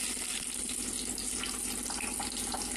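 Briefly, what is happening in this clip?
Boiled potato pieces sizzling and spitting as they shallow-fry in a little oil in a kadhai, with small crackles throughout.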